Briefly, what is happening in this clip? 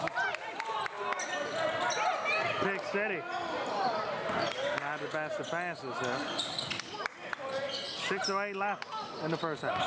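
A basketball bouncing on a hardwood gym floor during live play, with the voices of players, coaches and spectators echoing in a large hall.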